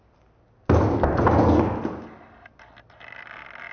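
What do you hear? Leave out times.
A sudden loud crash on a tabletop.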